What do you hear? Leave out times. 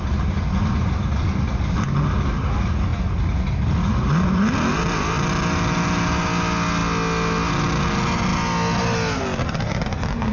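Drag-race car engines running loud, with repeated quick throttle blips.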